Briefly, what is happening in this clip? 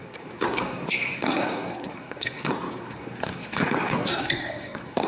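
Tennis ball bouncing and being struck on an indoor hard court.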